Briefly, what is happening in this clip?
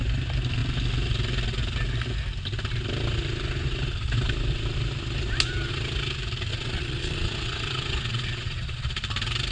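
ATV (quad bike) engine running as the machine works through a mud-filled water hole, with a steady low rumble underneath.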